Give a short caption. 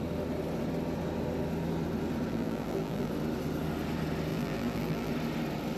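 John Deere 445 garden tractor running steadily while mowing wet, tall grass.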